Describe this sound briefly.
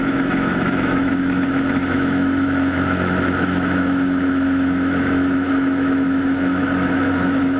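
American Champion Super Decathlon's four-cylinder Lycoming engine and propeller running at low power while the plane taxis.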